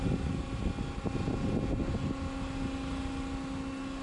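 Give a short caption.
Hydraulic power unit of a high-rise scissor lift table.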